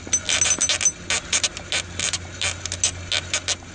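Fishing reel clicking rapidly and unevenly as it is cranked, reeling in a hooked carp, over a steady low hum.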